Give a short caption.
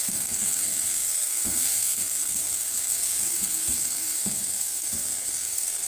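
Chopped tomatoes sizzling in hot oil with fried onions in a pot.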